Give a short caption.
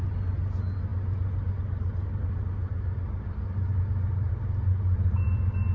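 Steady low engine hum with the noise of a vehicle passing.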